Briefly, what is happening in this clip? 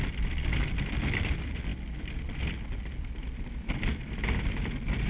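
Engineless soapbox cart rolling down an asphalt street, heard from on board: a constant low rumble of the wheels and wind on the microphone, with many short knocks and rattles from the cart's body as it goes over bumps.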